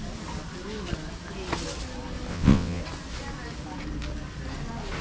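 Market ambience: faint voices of people talking in the background, with a single short knock about two and a half seconds in.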